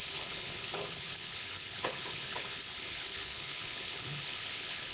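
Chopped onion and beef rib pieces sizzling steadily in hot olive oil in an aluminium pressure cooker pot, the onion softening, while a wooden spoon stirs them. Three light knocks come in the first half.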